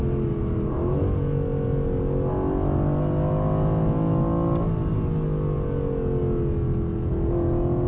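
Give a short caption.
2020 Aston Martin Vantage's AMG-derived 4.0-litre twin-turbo V8 under hard acceleration, heard from inside the cabin: the engine note climbs in pitch and drops sharply at each quick upshift, many times over. At every shift the ignition cuts for an instant to let the gear change happen.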